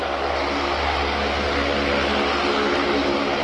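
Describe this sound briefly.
Saab 340 twin turboprop taxiing, its two General Electric CT7 engines and propellers running steadily at taxi power: a constant propeller drone of several steady tones over engine noise.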